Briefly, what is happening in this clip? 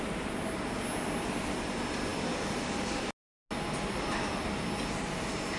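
Steady, loud noise of industrial plant machinery running.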